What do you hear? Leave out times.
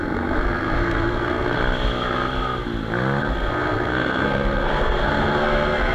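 Pit bike's small single-cylinder engine under hard riding.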